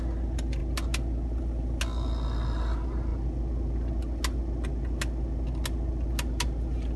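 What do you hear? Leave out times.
Steady low hum and rumble inside a car cabin, with scattered light clicks and taps of things being handled.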